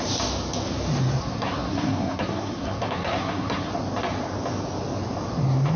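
Metal spatula clicking and scraping against a porcelain spot-plate well while iodine is stirred into olive oil: light, irregular ticks, several a second.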